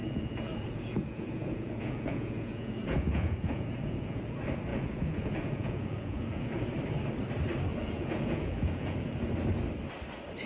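Alstom R160A subway train running, heard from inside the car: a steady rumble, with the wheels clacking over the rail joints. The rumble grows louder about three seconds in.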